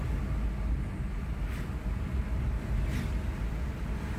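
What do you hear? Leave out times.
Steady road noise inside a moving car's cabin: a low rumble of tyres on asphalt and the engine, with a few faint ticks.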